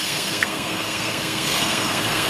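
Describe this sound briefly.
Aluminum extrusion profiles being cut on a metal-cutting saw: continuous loud rasping saw noise over a steady machine hum.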